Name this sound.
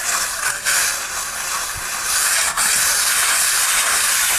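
plastering float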